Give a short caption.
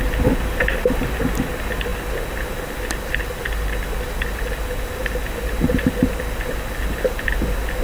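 Underwater ambience picked up by a speargun-mounted camera on a breath-hold dive.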